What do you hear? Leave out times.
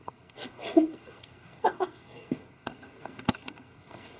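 Two cats tussling and grooming in a fleece cat-tree hammock: irregular soft rustles, scuffs and light clicks in short bursts.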